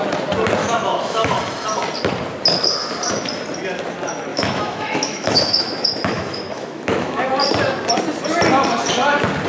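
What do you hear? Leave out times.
Sounds of a basketball game in a gym: a ball dribbling on the court with repeated short knocks, shoes squeaking, and players and onlookers calling out, all echoing in the hall.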